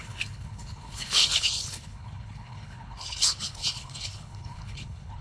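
A young macaque biting and gnawing at a ripe mango: two short spells of crisp scraping and crunching, about a second in and again about three seconds in.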